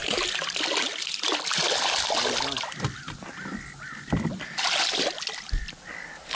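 Hooked fish thrashing and splashing at the water's surface beside the boat, in several irregular bursts.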